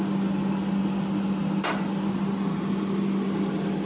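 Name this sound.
kitchen appliance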